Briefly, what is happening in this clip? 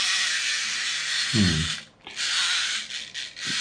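Clockwork spring motor of a McDonald's Happy Meal Marvin the Martian toy: a run of ratcheting clicks as it is wound.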